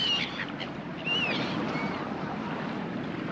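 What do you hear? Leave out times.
Gulls calling over a steady wash of harbour water and wind noise.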